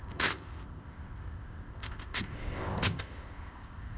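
Light handling sounds: a few scattered short clicks and taps, with a soft rustle about two and a half seconds in, over a low steady hum.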